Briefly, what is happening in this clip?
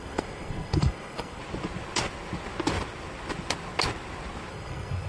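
Wooden jigsaw puzzle pieces clicking and tapping on a table as they are picked up, shifted and set down: scattered sharp clicks.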